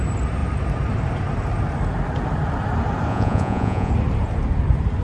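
Road traffic on a busy street: cars driving past as a steady rumble, with one passing vehicle growing louder about halfway through.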